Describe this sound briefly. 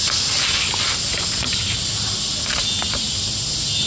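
A steady, high-pitched chorus of evening insects in the woods. A few sharp clicks or snaps cut in, about four of them scattered through it.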